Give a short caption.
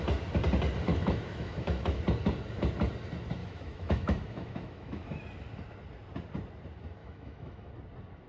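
JR West 223-series electric train passing close by. Its wheels clatter over the rail joints.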